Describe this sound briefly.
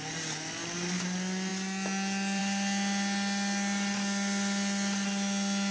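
Omega MegaMouth centrifugal juicer's motor running.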